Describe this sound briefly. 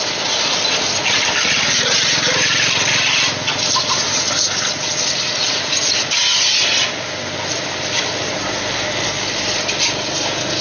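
Rough scraping and rubbing of hand tool work on a part, in several spells.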